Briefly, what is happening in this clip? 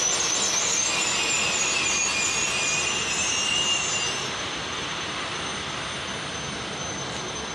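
E6-series Akita Shinkansen Komachi train pulling into the platform.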